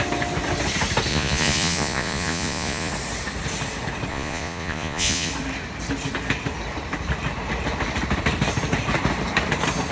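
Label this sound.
diesel train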